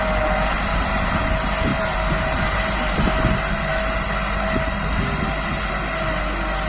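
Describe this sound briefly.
Massey Ferguson 375 tractor's diesel engine running steadily under load while pulling a seven-tine chisel cultivator through dry soil.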